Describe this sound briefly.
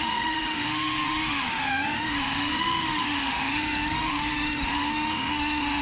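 Cinelog 35 cinewhoop FPV drone's motors and propellers whining steadily, the pitch wavering slightly with throttle.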